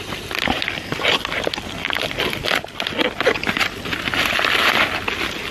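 Gilde Turmat freeze-dried meal pouch being torn open at its tear strip and pulled apart by hand, the pouch material crinkling and crackling in quick irregular bursts, with a sharper crackle about halfway through.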